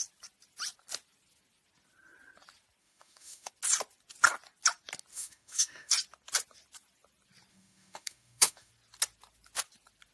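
A baby sucking and gnawing on her own toes: a run of short wet smacking and sucking clicks at an uneven pace, thickest in the middle.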